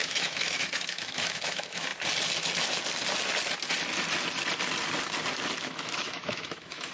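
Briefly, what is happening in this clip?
A clear plastic bag of vanilla wafer cookies crinkling and crackling as a hand rummages inside it to pull out wafers.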